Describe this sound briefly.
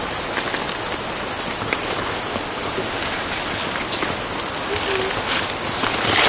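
Night forest ambience.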